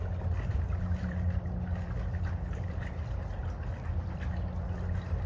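Swimming-pool water trickling steadily, over a dull low rumble and a steady low hum.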